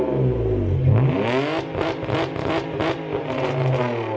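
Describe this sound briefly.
BMW E46 323Ci's 2.5-litre straight-six with the rear muffler deleted and a straight 3-inch pipe in its place, revved up and down several times.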